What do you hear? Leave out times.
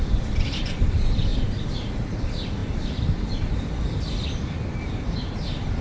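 Small birds chirping and twittering over and over with short high calls.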